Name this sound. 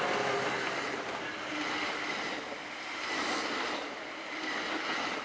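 passenger train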